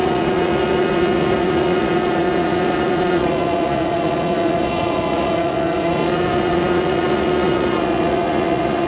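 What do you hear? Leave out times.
Electric motor and propeller of a small RC aircraft running with a steady whine. The pitch dips and rises slightly several times as the throttle changes.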